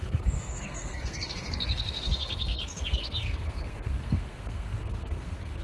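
Outdoor ambience with a low rumble of wind on the microphone. A small songbird sings a fast trill of evenly repeated high notes from about a second in, lasting around two seconds, with a few chirps around it.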